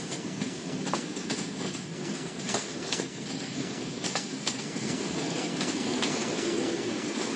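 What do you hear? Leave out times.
Sri Lanka Railways Class S14 diesel multiple unit running at speed, heard from the side of the moving train.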